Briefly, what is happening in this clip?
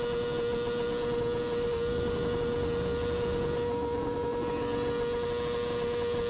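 Motorcycle engine held at high, steady revs through a long wheelie.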